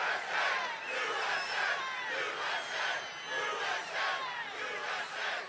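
Large rally crowd shouting and chanting together, many voices swelling in a steady rhythm.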